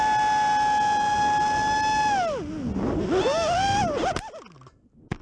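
FPV quadcopter's brushless motors whining steadily at high throttle. The pitch drops and wavers about two and a half seconds in as the quad falls in a failed powerloop, and the whine cuts off sharply as it crashes into the ground, followed by a few short knocks.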